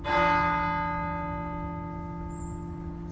mittagsglocken, der christus kirche - stereofeldaufnahmen im september 07 mittags
project: klang raum garten/ sound in public spaces - in & outdoor nearfield recordings